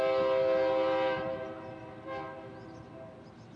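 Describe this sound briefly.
Union Pacific 6655, a diesel locomotive, sounding its multi-chime air horn for a grade crossing. It gives a series of long blasts with a short one among them, in the long-long-short-long crossing pattern, over the low rumble of the passing train.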